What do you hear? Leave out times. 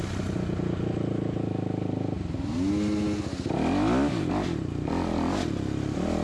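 Suzuki LTR 450 sport quad's single-cylinder four-stroke engine revving up and down over and over as it rides a rough dirt trail, with knocks and rattles from the bumps.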